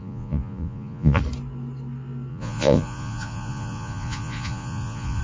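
A couple of light clicks as wooden fish cake skewers are handled over a wooden cutting board. Then, about two seconds in, a steady hiss of boiling water in an earthenware pot on a gas burner sets in, with one sharp knock just after, the loudest sound, as soup sauce is squeezed into the pot.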